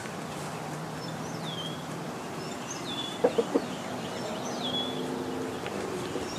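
Chickens clucking faintly and softly, with three quick clucks about halfway through. A small wild bird's thin falling chirp repeats every second or two.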